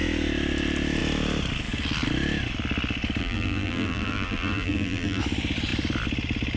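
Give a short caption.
Husqvarna FC350 four-stroke single-cylinder dirt bike engine running hard under load, heard from on board.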